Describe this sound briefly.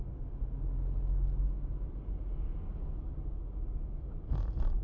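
Car cabin noise while driving: a steady low rumble of engine and road, with a faint engine hum.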